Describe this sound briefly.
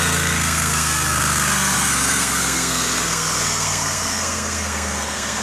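The 1988 Pontiac Trans Am WS6's 5.7-litre L98 V8, fitted with headers and a full exhaust, idling just after a dyno pull. Over it.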